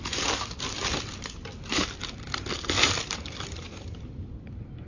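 Tissue paper inside a shoebox crinkling and rustling in irregular bursts as a sneaker is lifted out of it, dying down about four seconds in.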